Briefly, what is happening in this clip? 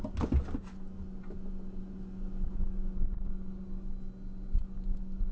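A refrigerator door is pulled open.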